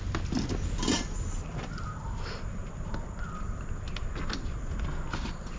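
Metal fittings clinking and jingling among canvas rustles as a rooftop tent is handled, with a sharp clink about half a second in.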